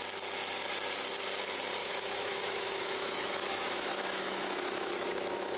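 Challenger MT765B tracked tractor running steadily under load as it pulls a three-furrow plough through dry soil, with a strong steady hiss over the engine note.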